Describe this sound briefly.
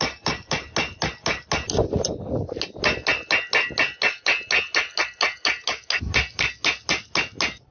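Rapid hammer blows on a drift, knocking the old wooden handle stub out of the eye of a rusty hatchet head clamped in a steel vise, each strike leaving a short metallic ring.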